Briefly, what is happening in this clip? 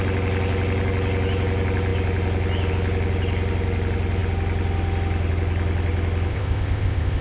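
2016 Dodge Challenger Scat Pack's 6.4-litre 392 HEMI V8 cold-started.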